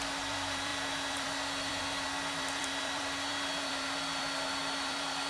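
Heat gun blowing hot air steadily, a rush of air with a steady low hum under it.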